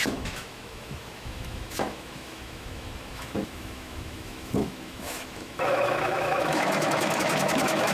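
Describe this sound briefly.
A few scattered knocks.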